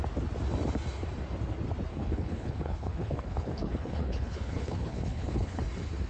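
Wind buffeting the microphone with constant crackling, over the low rumble of GE diesel locomotives (two C44-9Ws and an ES44C4) hauling a freight train past.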